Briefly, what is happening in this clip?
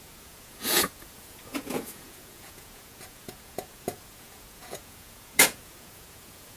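Small parts being handled on a sheet-metal workbench: scattered light clicks and taps.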